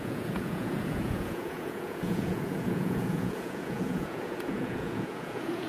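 Steady background hiss with a faint low murmur underneath, with no distinct event standing out.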